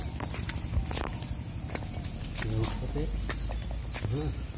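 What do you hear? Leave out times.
Barefoot footsteps on wet leaf litter with a few sharp snaps, and several short voice-like calls.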